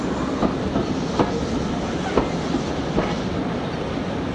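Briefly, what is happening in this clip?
Heritage railway train running along the track: a steady rumble with a few sharp, irregularly spaced clicks as the wheels cross rail joints.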